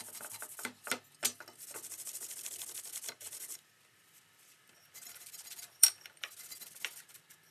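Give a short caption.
A cloth rubbed briskly over a wooden knife-handle scale, in two spells of scratchy wiping, with several sharp knocks.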